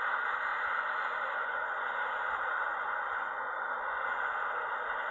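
Steady rushing roar of a four-engine jet airliner's engines as it rolls along the runway.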